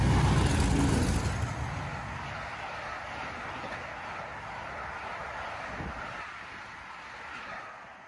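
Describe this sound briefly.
A GBRf-liveried Class 50 diesel locomotive, its English Electric 16-cylinder engine working, approaches and passes at speed hauling a train.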